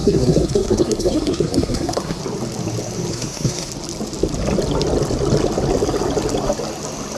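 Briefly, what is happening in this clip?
Scuba regulator heard underwater.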